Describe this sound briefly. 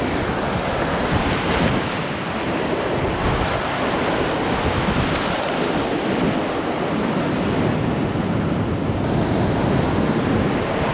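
Fast whitewater rapids rushing and churning close around a kayak: a steady, loud wash of water noise, with a few brief splashes.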